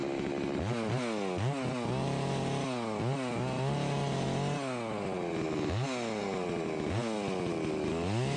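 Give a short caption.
Large two-stroke chainsaw of the Stihl MS660 type cutting through pine limbs.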